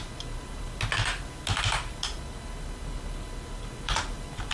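Computer keyboard keys being typed: scattered keystrokes in a few short clusters, entering a value.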